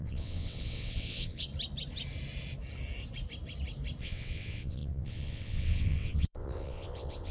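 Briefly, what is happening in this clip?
A flock of azure-winged magpies calling noisily, call after call of quick, rasping strokes, over a steady low rumble.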